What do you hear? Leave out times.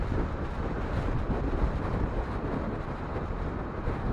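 Wind blowing over the microphone of an electric bike riding at freeway speed: a steady, dense rumble with the noise of surrounding traffic mixed in.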